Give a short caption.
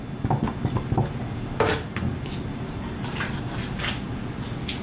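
Kitchen clatter of utensils and dishes: a quick run of knocks and clinks.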